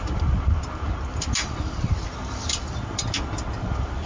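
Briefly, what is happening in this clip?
Sharp, irregular clicks and crackles from a Pomoly Dweller Max 2.0 stainless steel wood stove as its stovepipe damper and lower air control are turned down on a full load of burning wood, over a low steady rumble.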